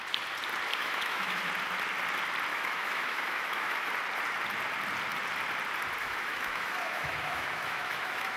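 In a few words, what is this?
applause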